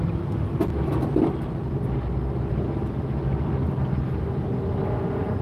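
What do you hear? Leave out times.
Street traffic: a steady low rumble of vehicles.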